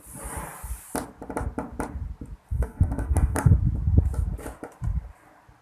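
A run of light knocks and clicks with rustling and dull low thumps close to the microphone, like handling noise. A short hiss comes first, and the sounds die down about four and a half seconds in.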